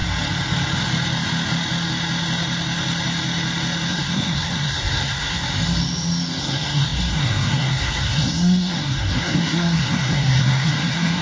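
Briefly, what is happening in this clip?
Ford Super Duty pickup's diesel engine idling just after startup, heard through an axle-dump exhaust with no tip fitted.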